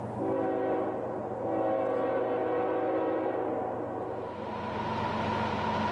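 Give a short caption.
Union Pacific GE AC45CCTE diesel freight locomotives approaching under power.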